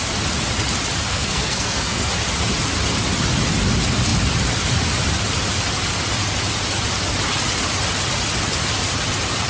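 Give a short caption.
Steady rain falling in an even hiss.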